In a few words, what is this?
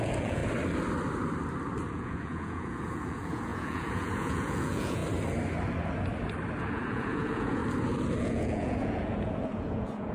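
car traffic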